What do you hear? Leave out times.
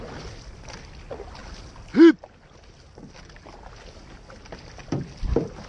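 Six-person outrigger canoe under way: paddle strokes in the water and water rushing along the hull, with wind on the microphone.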